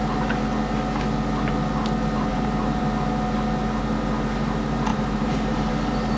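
Steady low electrical hum and hiss of a recording setup, with a few faint clicks.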